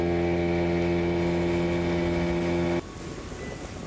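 Motorboat engine running at a steady speed under way, with water rushing past the hull. It cuts off abruptly about three seconds in, giving way to a quieter background.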